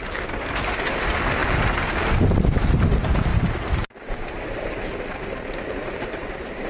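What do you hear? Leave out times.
A large flock of domestic pigeons cooing together, over a dense rush of flapping wings as many fly about.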